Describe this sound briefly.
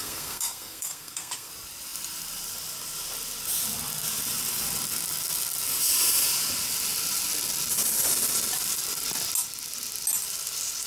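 Scored chestnuts roasting on a wire grill over charcoal: a soft, steady sizzle and hiss with scattered crackles. Occasional sharp clicks come from metal tongs setting and turning the chestnuts on the grill mesh.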